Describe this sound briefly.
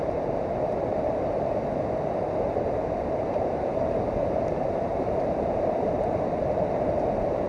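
Steady rush of fast, churning river water, a constant even roar that does not change.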